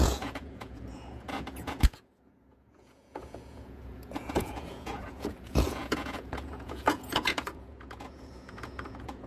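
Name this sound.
tool clicks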